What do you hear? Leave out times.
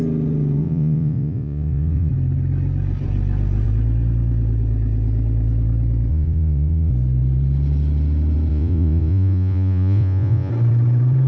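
BMW E23's turbocharged straight-six, heard from inside the car while driving.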